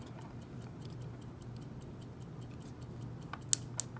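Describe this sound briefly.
Five small, sharp clicks in quick succession, from a brass padlock cylinder and plug being worked by hand as a plastic plug follower is pushed in to gut the lock, over a faint steady hum.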